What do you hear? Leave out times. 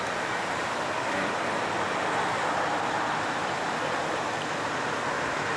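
Steady rushing noise of wind and distant traffic, with a faint low drone from a diesel freight locomotive approaching from far off.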